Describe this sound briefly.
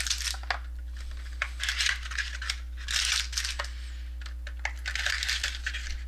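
Plastic wrapping and packaging on a box of baseball trading cards being torn and crinkled in repeated rustling bouts, with scattered sharp clicks and taps of handling.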